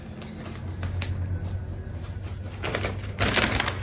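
Stiff sego gele headtie fabric rustling and crinkling as it is folded into pleats by hand, with scattered crisp clicks and a louder rustle about three seconds in.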